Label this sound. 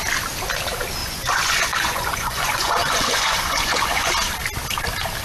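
cast net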